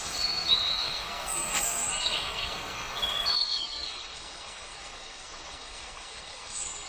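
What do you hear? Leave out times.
Birds chirping and whistling several times over steady outdoor background noise.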